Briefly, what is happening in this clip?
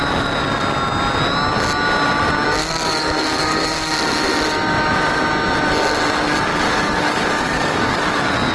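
Brushless electric motor and propeller of a Bixler 2 RC plane heard from on board: a steady whine over a hiss, its pitch shifting slightly with throttle.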